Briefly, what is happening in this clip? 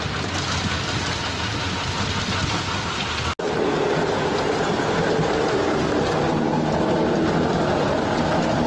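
Model trains running on layout track.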